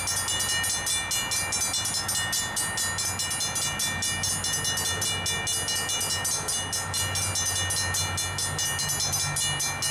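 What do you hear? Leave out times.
Railroad crossing bells ringing steadily and fast, with the gates down.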